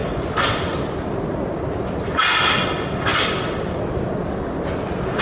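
Loaded barbell rattling and clanking through repeated power cleans: about five short metallic clanks, the loudest a little over one and a half seconds in.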